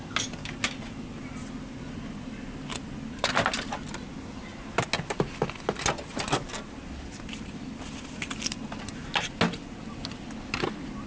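Scattered clicks and clatters of stiff duct-tape props and rolled tape rods being handled and dropped on a workbench. The loudest knocks come about three and a half seconds in and about nine and a half seconds in, with a run of quick rattles in between.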